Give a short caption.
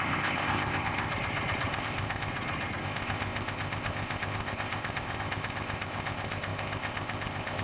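Single-cylinder diesel engine of a two-wheel hand tractor idling steadily with an even, unbroken beat while the machine stands stuck.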